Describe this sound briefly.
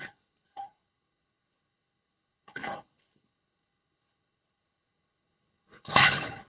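A steel ladle clinking and scraping against a stainless-steel plate as dal is served over rice. There are a handful of short clatters.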